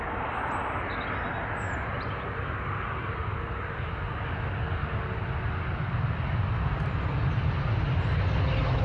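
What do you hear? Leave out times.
Airbus A330-300's Rolls-Royce Trent 700 jet engines on the landing rollout.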